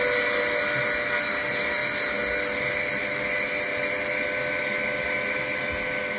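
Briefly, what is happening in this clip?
Handheld rotary tool with a small sanding drum running at high speed, sanding the edge of a moulded vegetable-tanned leather case.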